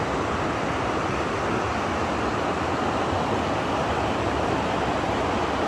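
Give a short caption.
Shallow mountain stream rushing over rocks: a steady, even water noise.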